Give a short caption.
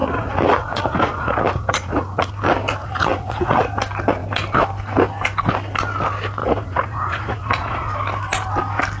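Close-miked biting and chewing of a crisp batter-fried bok phool (hummingbird-tree flower) fritter with rice, heard as many small irregular crunches and mouth clicks.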